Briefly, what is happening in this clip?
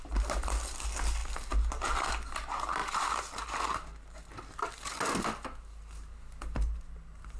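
Hands slitting and tearing open a 2019-20 Upper Deck Credentials hockey card box.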